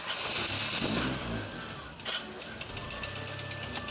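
Citroën CX car engine running just after being started, louder for a moment about a second in and then settling to a steady run with a fine rapid ticking.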